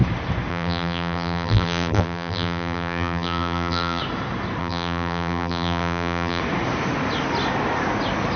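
Leaves of a potted poplar rustling steadily in the breeze, with a small bird chirping in short, quick notes over it. Two sharp clicks about one and a half seconds in.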